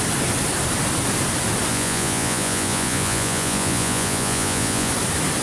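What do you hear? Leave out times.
Small waterfall cascading over boulders into a pool: a steady, even rush of falling and splashing water.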